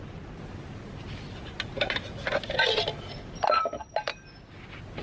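Titanium camping pot and cup clinking and scraping together as they are handled and pulled apart: a string of light knocks starting about two seconds in, the loudest after about three and a half seconds, leaving a brief metallic ring.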